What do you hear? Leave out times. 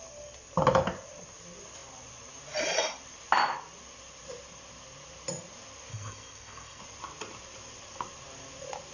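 A spatula scrapes and clinks against a cooking pan, with knocks of the pan, as boiled, softened onion is emptied out into a bowl.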